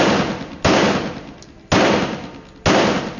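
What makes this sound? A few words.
pistol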